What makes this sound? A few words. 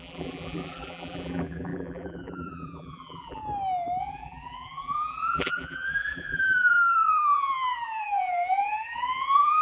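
siren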